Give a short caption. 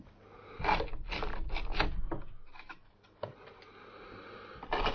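A yellow-handled Victorinox knife with a coarse 250-grit edge cutting through natural-fibre rope against a wooden board.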